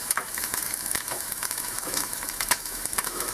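Egg frying in a cast-iron skillet set a little hot: steady sizzling dotted with many small sharp pops and crackles.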